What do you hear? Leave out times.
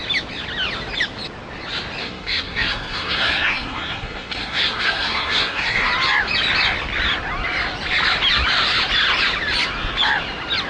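Birds chirping and twittering, many short calls overlapping in a dense, continuous chorus.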